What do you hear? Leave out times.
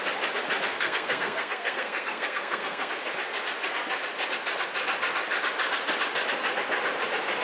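A narrow-gauge steam train heard from an open passenger car: a steady rushing of the locomotive's steam exhaust, with the wheels clicking along the rails.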